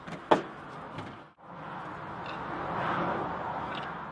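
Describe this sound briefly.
An oscillating multi-tool winds down and stops. A couple of sharp knocks follow.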